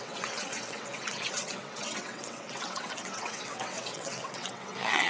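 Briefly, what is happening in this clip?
Water running and trickling in a kitchen.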